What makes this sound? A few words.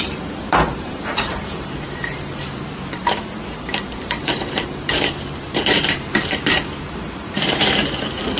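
ice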